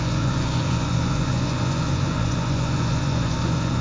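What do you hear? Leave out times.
Aquarium air pump humming steadily, with a constant hiss.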